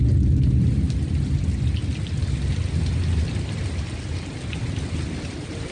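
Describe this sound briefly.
Heavy rain pouring down in a storm, a steady hiss with many small drop ticks.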